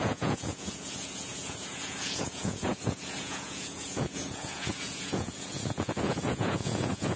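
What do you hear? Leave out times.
Pressure washer spraying water onto a motorcycle part, with a steady loud hiss and the pump running.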